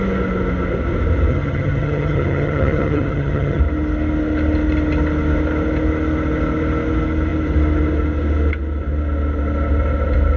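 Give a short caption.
Triumph Dolomite Sprint race car's 2-litre slant-four engine under hard acceleration, heard from inside the cabin.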